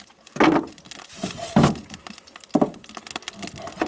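A chef's knife slicing through venison tenderloin and knocking on a wooden cutting board: a series of sharp knocks about a second apart, with lighter clicks between them.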